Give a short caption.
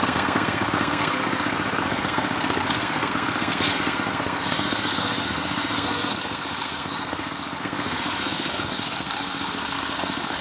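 Engine-driven homemade circular saw bench running steadily, its blade ripping a Medang wood board into beams. There is a continuous engine drone, and the cutting hiss thins briefly a few times as the board is fed through.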